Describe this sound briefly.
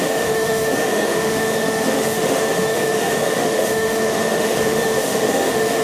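Paint spray gun spraying: a steady hiss of compressed air with a thin whine.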